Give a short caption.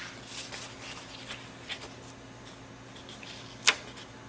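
Paper rustling as a coloring-book page is handled and shifted.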